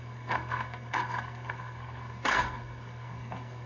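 A spatula knocked against the metal of the stovetop or pot: one sharp knock about two and a half seconds in, the loudest sound. A few fainter clicks from stirring come before it, over a steady low hum.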